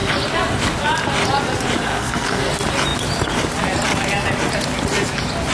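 Hoofbeats of a reining horse, a young stallion, working on an arena surface: a run of irregular knocks throughout, with indistinct voices in the background.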